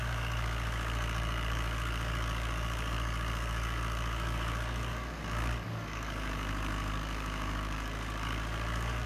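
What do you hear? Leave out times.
Tractor engine running steadily.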